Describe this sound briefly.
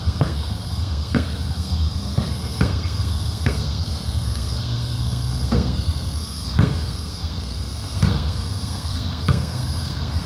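A basketball bouncing on a concrete court.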